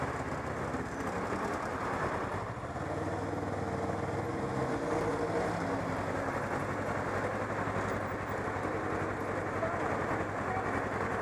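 Motorcycle engine running at low speed in slow city traffic, with steady wind and road noise on the helmet-mounted microphone.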